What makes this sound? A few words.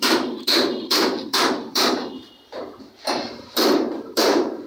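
knocking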